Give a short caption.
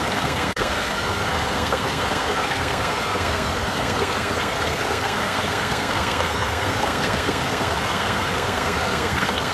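Stream water running steadily.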